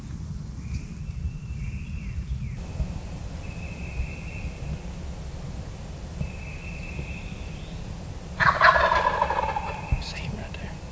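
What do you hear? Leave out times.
A wild turkey gobbler gobbling from its roost in a tree.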